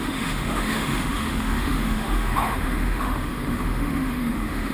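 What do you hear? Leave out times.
Sea-Doo jet ski engine idling low with a steady hum, with water lapping around the hull.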